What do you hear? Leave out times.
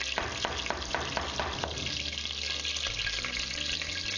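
Knife dicing onion on a plastic cutting board: a steady run of fast, even taps.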